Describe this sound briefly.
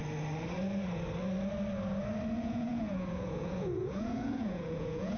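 Racing drone's brushless motors and propellers whining, heard from the onboard camera, the pitch swooping up and down continually with the throttle during acrobatic flight.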